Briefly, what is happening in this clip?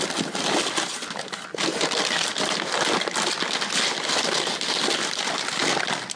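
Brown kraft packing paper crumpling and rustling as hands dig through it in a cardboard box, with a couple of brief lulls.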